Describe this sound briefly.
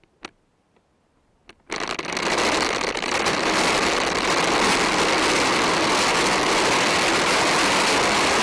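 PlasmaCar ride-on toy rolling on its plastic wheels over a hard court, a loud steady rolling noise carried straight into an action camera mounted on the car.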